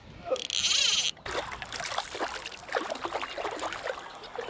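A hooked trout splashing and thrashing at the water's surface close to the bank, in irregular splashes for several seconds. A short, loud rasp comes about half a second in.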